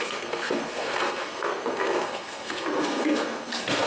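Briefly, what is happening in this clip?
Cardboard cutout template rustling and knocking as it is handled and pressed against a drywall ceiling: a string of irregular light taps, scrapes and paper rustles.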